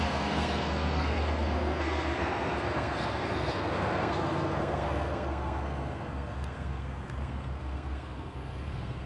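Canadian Pacific double-stack intermodal well cars rolling past close by, a steady rumble of steel wheels on the rails that eases a little about two-thirds of the way through.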